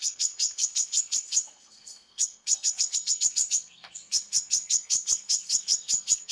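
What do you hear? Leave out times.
Female brown-throated sunbird (kolibri kelapa) singing long, dense runs of rapid, high chirping notes.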